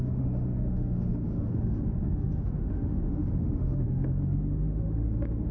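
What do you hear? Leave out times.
Lamborghini Gallardo's V10 engine running steadily at low speed, heard from inside the cabin.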